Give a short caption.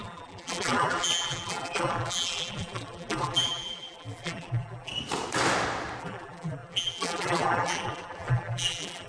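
A squash rally: repeated sharp strikes of the ball off rackets and the walls of a glass court, mixed with short high squeaks of shoes on the court floor.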